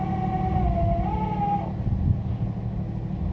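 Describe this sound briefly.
Tow truck's engine running steadily.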